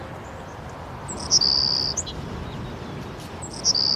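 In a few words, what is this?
insect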